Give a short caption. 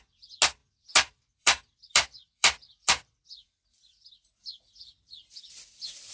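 Hammer driving nails into old wooden planks: five bursts of quick, sharp strikes with pauses between.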